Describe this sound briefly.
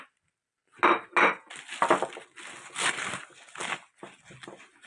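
Thin plastic carrier bags and paper food wrapping crinkling and rustling as they are handled and opened, in irregular bursts with a few sharper, louder snaps and knocks.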